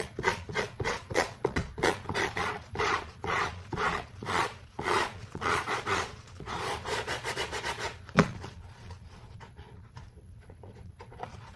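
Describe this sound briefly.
Sandpaper rubbing back and forth over the paper-covered edges of a papier-mâché hat in quick, rhythmic strokes. It comes in spells with short pauses.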